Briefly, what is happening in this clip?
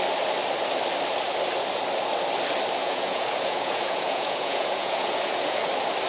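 A waterfall running steadily: an even, unbroken rush of water.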